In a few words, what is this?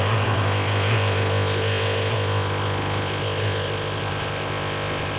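car engine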